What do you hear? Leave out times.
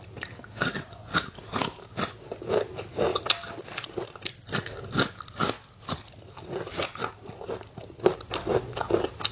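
Close-miked biting and chewing of crisp fresh fruit pieces dressed in chili and fish sauce.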